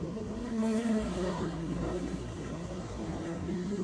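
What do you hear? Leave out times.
A motor vehicle engine running, its pitch rising and falling several times, with muffled voices at times.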